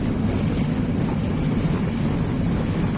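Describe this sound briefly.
Running noise of a departing passenger train heard at a carriage window: wheels on rails and rushing air.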